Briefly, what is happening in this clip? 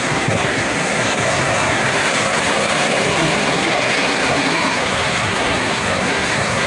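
Small sea waves washing against a rock breakwater and shore.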